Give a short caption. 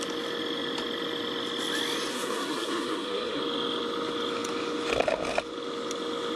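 Radio-controlled CAT 374D scale model excavator running with a steady whine.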